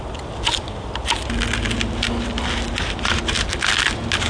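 Knife chopping vegetables on a wooden log-round board: a few separate sharp chops through carrot into the wood. About four seconds in comes a quicker, crunchier run of cuts as the blade slices through a leek, the loudest of them.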